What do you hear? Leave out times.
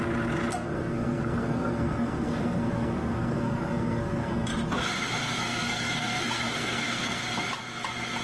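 Steady machine hum made of several held tones, changing abruptly a few times.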